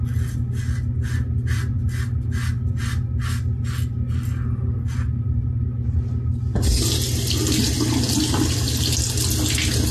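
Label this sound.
safety razor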